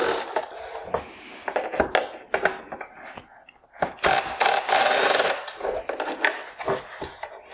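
Ryobi cordless drill with a long driver bit backing screws out of the plastic headlight housing. The drill runs in two spells of about a second each, one at the start and one about halfway through. Between them the bit and the plastic housing click and scrape.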